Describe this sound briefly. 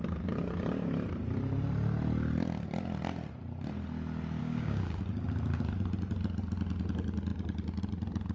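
Engine of a Honda CG Today motorcycle built up to 370 cc, running steadily and revved up and down a few times.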